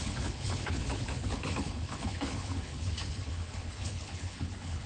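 Busy store background noise: a steady low rumble with scattered clicks and knocks.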